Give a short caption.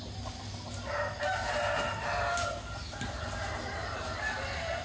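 Roosters crowing.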